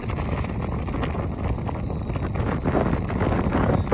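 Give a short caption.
Strong wind buffeting the microphone.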